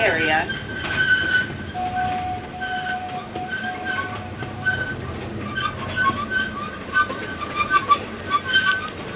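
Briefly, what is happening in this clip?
Open-car zoo ride train running along its track, with a steady high-pitched whine.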